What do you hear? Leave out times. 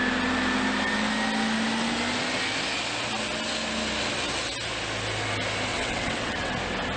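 Orion VII CNG city bus pulling away from the curb, with a whine that climbs steadily in pitch as it picks up speed, over street traffic.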